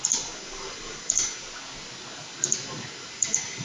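Computer mouse button clicking: short sharp clicks, mostly in close pairs, four times about a second apart, against near-silent room tone.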